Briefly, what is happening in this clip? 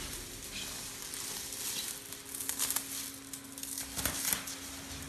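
Plastic stretch-wrap film pulled off a hand roll and wound around a wooden cabinet, crackling and rustling.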